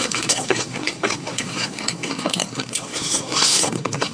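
A person chewing a crunchy fried cheese ball, with many small, irregular crunches and mouth clicks.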